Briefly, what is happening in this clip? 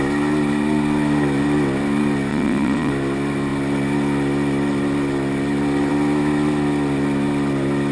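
ATV engine running at low speed while crawling a rough trail.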